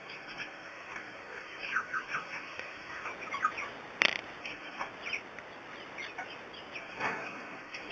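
Young Delaware and Rhode Island Red chickens, not yet crowing, making soft short peeps and chirps in scattered clusters. There is a sharp click about four seconds in.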